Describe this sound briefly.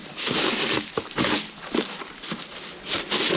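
Footsteps crunching through dry grass and onto weathered wooden boardwalk planks, with dry stems rustling and crackling at every step.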